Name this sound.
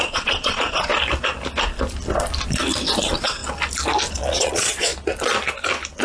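eating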